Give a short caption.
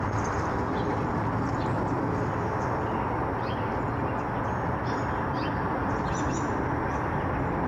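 Small birds chirping in short, scattered calls over a steady background hiss of outdoor noise.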